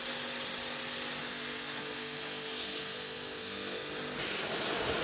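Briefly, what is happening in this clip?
Electric pressure washer spraying water through a rotating turbo (Tornado) nozzle: a loud, steady hiss of the water jet, at times with the pump motor's steady hum underneath.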